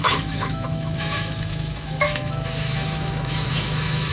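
Beef steak sizzling in a hot frying pan, a steady crackling hiss. A few sharp clinks, like utensils on the metal bowls, come near the start and again about two seconds in.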